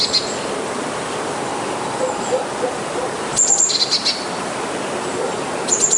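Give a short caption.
Wild birds calling over a steady background hiss.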